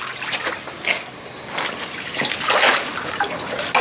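Water splashing and trickling in irregular bursts, loudest near three seconds in, with a sharp knock just before the end.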